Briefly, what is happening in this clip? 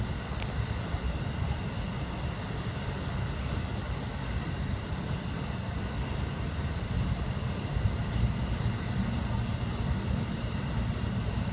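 Electric commuter train running along the line, heard inside the front car: a steady low rumble of wheels on rails and running gear, with a faint steady high whine.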